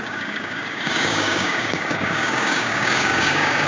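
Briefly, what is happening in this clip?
Off-road 4x4's engine running at low speed.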